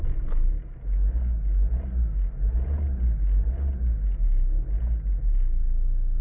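Toyota Avensis 116 hp D-4D diesel engine cranked by the starter and catching, revving unevenly as throttle is fed in, then settling into a steady even idle about five seconds in. This is the first start after a new suction control (SCV) valve was fitted and the fuel filter primed.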